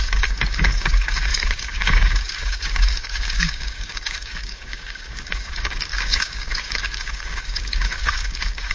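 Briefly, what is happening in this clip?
Mountain bike rolling down a loose, rocky gravel trail: tyres crunching over stones while the bike and its camera mount rattle steadily.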